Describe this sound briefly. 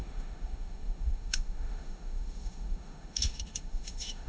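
Climbing hardware clinking: a handful of sharp clicks.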